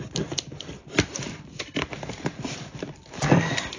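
Scissors cutting through a taped cardboard shipping box: irregular snips and crackles of cardboard and packing tape, with crinkling as the box is handled.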